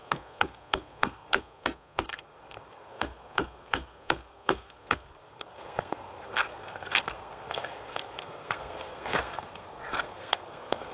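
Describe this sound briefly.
A knife blade chopping into a dry stick of wood resting on a log.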